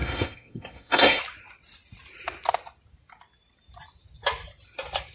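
Fishing slingshot (estilingue de pesca) shot: one sharp snap about a second in as the stretched band releases and the line-tethered arrow flies out, followed by a faint high whine for a few seconds and a few small clicks.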